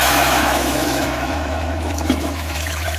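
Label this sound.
pouring water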